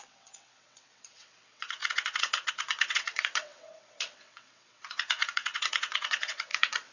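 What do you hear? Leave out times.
Typing on a backlit mechanical keyboard.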